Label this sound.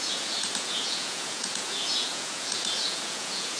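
computer mouse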